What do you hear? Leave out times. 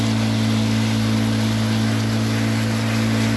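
Motorboat engine running at a steady speed, a constant low drone, with the hiss and splash of the wake churning along the hull.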